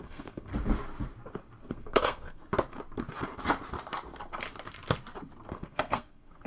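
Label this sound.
card pack wrapper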